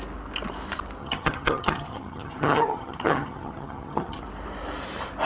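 Close-up hand-eating sounds: fingers squishing and scraping rice on steel plates and chewing, with many short clicks and smacks over a steady low hum. About four seconds in, one of them gulps water from a glass.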